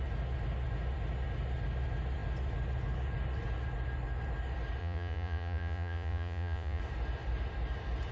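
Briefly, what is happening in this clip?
Freight train of covered hopper cars rolling past, a steady rumble with a fast, even clatter of wheels over the rails.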